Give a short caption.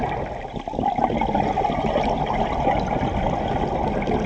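Underwater bubbling and gurgling from scuba divers breathing out through their regulators, a dense crackle of bubbles heard through the camera's underwater housing.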